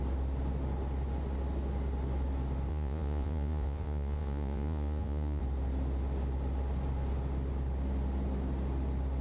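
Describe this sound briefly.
Cessna 172's piston engine and propeller running steadily in cruise, heard inside the cabin as a constant low drone.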